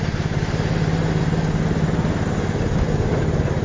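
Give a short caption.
Miniature railway train pulling away and running along its track.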